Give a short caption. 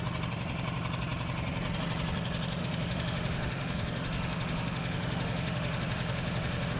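Outboard motor running steadily at low speed, a continuous low drone.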